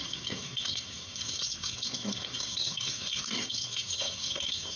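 Ginger slices and chopped garlic sizzling in hot oil in a pan, a steady hiss dotted with frequent small crackling pops.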